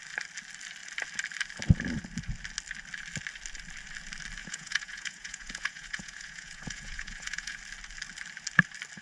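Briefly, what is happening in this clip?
Underwater sound picked up by a camera in a waterproof housing: a steady faint hiss with scattered small clicks.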